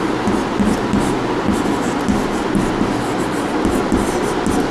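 Chalk writing on a chalkboard: scratching strokes with irregular light taps as the chalk meets the board.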